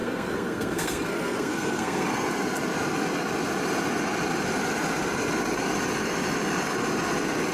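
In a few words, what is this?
gas stove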